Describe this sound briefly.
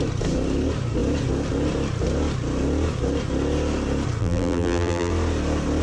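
Honda ADV 150 scooter's 150 cc single-cylinder four-stroke engine running under way on a rough dirt trail, its pitch rising and falling with the throttle.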